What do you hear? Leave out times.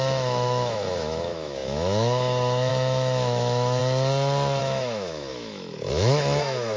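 Two-stroke chainsaw cutting wood, its engine pitch rising and falling again and again as it revs and is pulled down under load.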